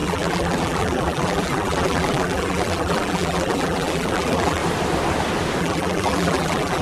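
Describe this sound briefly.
Small waterfall: water falling and splashing down mossy rocks, a steady, even rush with no breaks.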